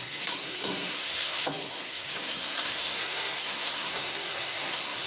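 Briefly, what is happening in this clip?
Chopped onions sizzling in hot oil with mustard seeds and cumin in a metal kadhai, stirred with a perforated steel spatula that scrapes and taps against the pan now and then.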